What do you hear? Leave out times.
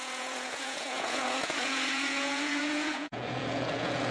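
Turbocharged 3.2-litre VR6 racing engine of a SEAT León hillclimb car at high revs, its note holding a steady high pitch.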